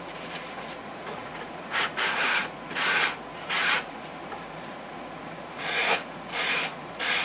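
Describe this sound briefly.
Cloth rubbing along the glued centre joint of a foam model-airplane wing, wiping off excess glue. A few light rubs come first.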